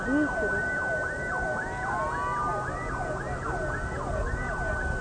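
Several sirens wailing at once in fast, overlapping rising-and-falling sweeps over a steady high tone, with a low crowd murmur beneath. Typical of the warning sirens sounded before a building implosion.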